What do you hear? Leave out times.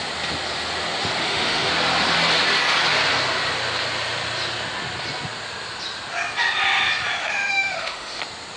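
A rooster crowing.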